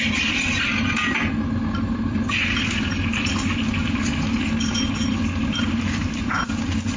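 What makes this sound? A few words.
frying eggs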